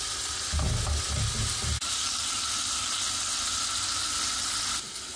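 Marinated chicken pieces sizzling steadily in a non-stick frying pan on a turned-up gas flame, with a few dull knocks about half a second in. The sizzle cuts off shortly before the end.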